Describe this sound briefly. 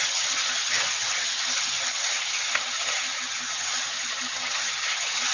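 Bean and vegetable mixture sizzling in a nonstick frying pan over a gas flame, with a steady frying hiss, while it is stirred with a silicone spatula.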